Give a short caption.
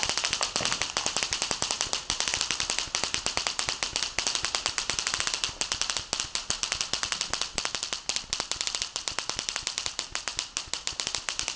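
High-voltage spark discharge device crackling.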